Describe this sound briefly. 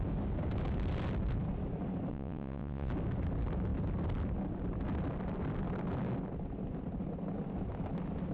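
An iceboat sailing at speed over lake ice: a loud, steady rumble from its runners on the ice, heard through the hull, mixed with heavy wind buffeting on the microphone.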